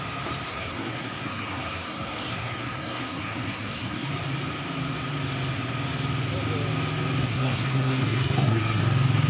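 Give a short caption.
Steady street traffic noise with motor vehicle engines running.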